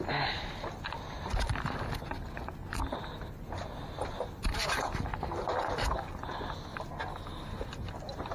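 Footsteps and scuffs with scattered sharp knocks as people move about, the loudest knock about three seconds in.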